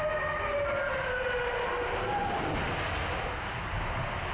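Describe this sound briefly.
Water rushing and a rider sliding at speed down an enclosed water slide tube, a loud steady rush heard up close.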